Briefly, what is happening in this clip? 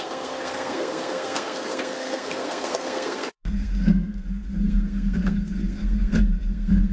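Fishing boat engine running under a haze of wind and sea noise, with a steady hum.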